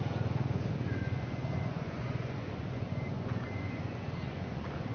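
A motor vehicle's engine running steadily at a low pitch, slowly fading.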